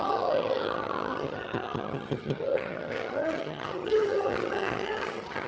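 Open-hand chops smacking bare chests in a pro-wrestling exchange: several sharp hits about one and a half to two and a half seconds in and a louder one a little later. Voices shout and call out throughout, echoing in a hall.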